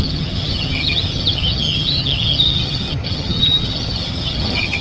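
Small birds chirping and twittering over a steady low rumble, with a continuous high insect trill.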